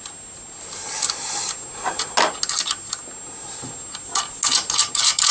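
Small metal clicks and taps of steel flat washers, spring washers and M8 nuts being fitted by hand onto the studs of a Victron Lynx Distributor bus bar: a few scattered clicks, then a quick run of them near the end.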